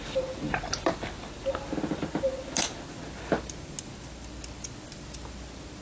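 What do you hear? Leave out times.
Scattered soft taps and clicks of a watercolour brush dabbing on paper and working in a metal paint tin.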